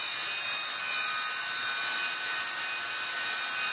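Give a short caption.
Bee vacuum running steadily with a whining motor while its hose sucks honey bees off exposed comb in a wall cavity.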